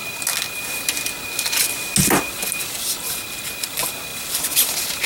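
Light clicks, taps and rustles of paper and craft pieces being handled on a tabletop, with one louder knock about two seconds in.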